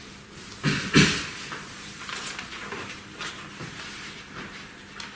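Chalkboard being wiped and a person walking across the room: faint scuffs and rubbing, with two louder knocks close together about a second in.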